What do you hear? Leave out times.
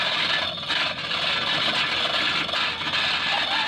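Chain hoist rattling steadily, with scraping and clicking, as an engine hanging from it is lowered into place.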